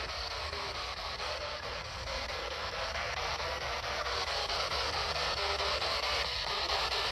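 Spirit box, a radio scanner that sweeps continuously through stations, giving out a steady hiss of static.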